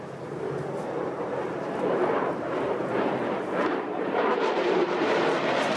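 Jet noise from a Sukhoi Su-35 fighter's twin turbofan engines as it flies overhead, growing steadily louder from about half a second in.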